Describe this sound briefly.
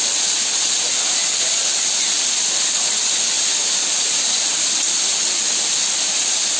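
Steady rushing of a waterfall pouring onto rocks and into a pool.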